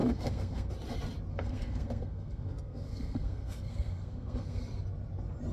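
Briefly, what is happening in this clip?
Small hand saw cutting a notch into a wooden stick with quick back-and-forth rasping strokes. The strokes come in runs.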